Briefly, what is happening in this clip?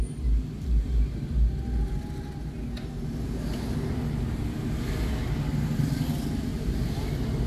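Vehicle driving slowly in town traffic.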